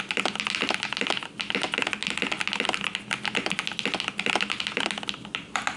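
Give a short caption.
Fast, continuous typing on a KBD67 Lite mechanical keyboard (ABS case, polycarbonate plate, no case or switch foam) fitted with JWICK black linear switches with full nylon housings. Early on the switches have only their stock factory lube; later they are lubed with Krytox 205g0 and fitted with Deskeys films.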